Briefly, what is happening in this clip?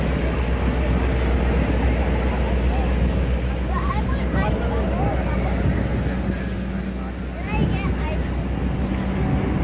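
Busy city street.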